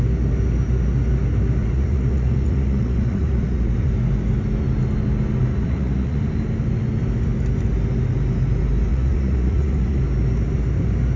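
Airliner cabin noise on the descent to landing: a steady low rumble of engines and airflow, with a steady hum in it that fades out about eight seconds in.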